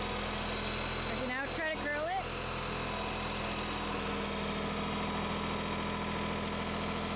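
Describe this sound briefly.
Kioti compact tractor's diesel engine running steadily while its front loader pushes a small wooden shed.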